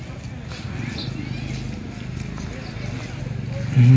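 Indistinct voices of people talking in the background, none of the words clear.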